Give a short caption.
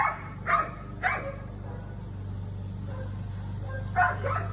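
Siberian husky barking at a cat.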